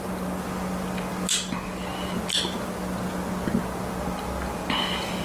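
A quiet room with a faint steady hum and three short, sharp clicks: about one and a half seconds in, a second later, and near the end.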